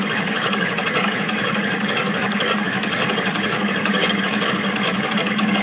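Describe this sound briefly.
Rostock delta 3D printer running a fast print. Its stepper motors whir and buzz continuously, the sound shifting with each quick change of direction of the print head.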